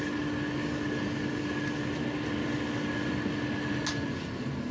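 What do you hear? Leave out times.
Electric forge air blower running with a steady hum and rush of air.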